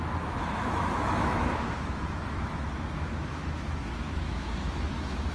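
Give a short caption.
Road traffic: cars passing one after another.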